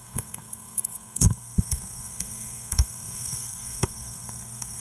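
A few sharp clicks or taps, the loudest about one and a half seconds in and another near three seconds, over a faint steady hum and hiss.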